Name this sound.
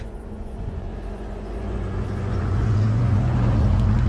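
rumble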